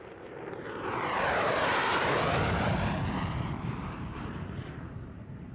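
F-16 fighter (QF-16 target drone) jet engine on a low flyby: the roar swells to a peak about one and a half seconds in, its pitch sweeping downward as the jet passes, then fades away.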